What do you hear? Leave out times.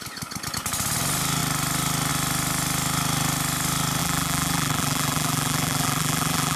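Small petrol engine of a Rotakt walk-behind sickle-bar mower being started: a few clicks.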